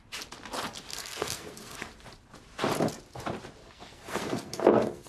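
Clothing rustling and feet shuffling on a wooden floor as a pair of jeans is pulled down and off, louder about three seconds in and again near the end.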